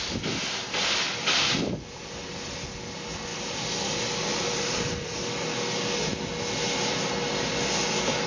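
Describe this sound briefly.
Steam locomotive 3642, a NSW 36 class 4-6-0, hissing steam steadily while it is turned on a turntable.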